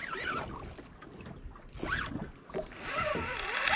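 Boat at sea: low steady rumble with wind and water hiss, growing into a louder rush of noise about three seconds in, with faint indistinct voices.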